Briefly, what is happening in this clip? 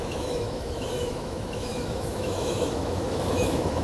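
Double-stack container freight train rolling past at close range: a continuous rumble of wheels on rail with a steady tone and regular rhythmic clicks as the wheelsets pass.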